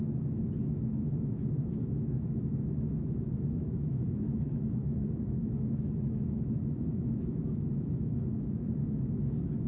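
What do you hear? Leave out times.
Airbus A330-300 cabin noise in cruise-level flight: a steady low rumble of engines and rushing air with a constant low hum, heard from a window seat.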